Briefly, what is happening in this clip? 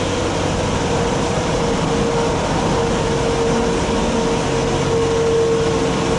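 Cabin noise of a Kinkisharyo light rail car running on track: a steady rumble with humming tones from the electric drive that shift in pitch now and then.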